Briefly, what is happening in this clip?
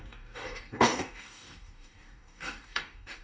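Metal tools being handled, picked up and set down: a series of irregular light clinks and clanks.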